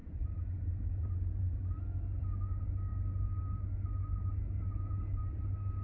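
Engine and road noise inside a moving car's cabin: a steady low rumble, with a faint high tone over it that steps up and down in pitch and breaks off now and then.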